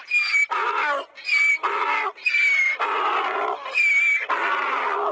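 Donkey braying: a run of about four hee-haws, each a high, thin 'hee' alternating with a lower, fuller 'haw'. It cuts off suddenly near the end.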